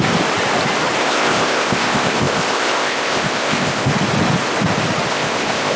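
Steady rushing of a small rocky mountain stream near a waterfall, with irregular low bumps of wind on the microphone.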